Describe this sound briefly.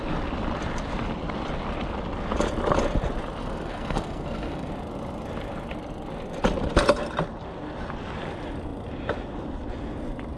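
Mountain bike on a dirt trail.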